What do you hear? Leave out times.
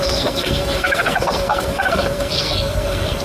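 Domestic chickens clucking, faint.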